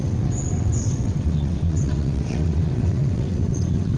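Outdoor ambience: a steady low rumble, with short high chirps from small birds repeating every half second or so.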